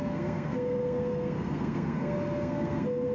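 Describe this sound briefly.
Steady noise of a Boeing 737-800's CFM56 engines and cabin air while the airliner taxis. Over it.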